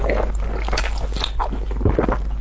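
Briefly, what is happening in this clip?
A person biting into and chewing braised pig intestines close to a lapel microphone, in irregular bites and chews.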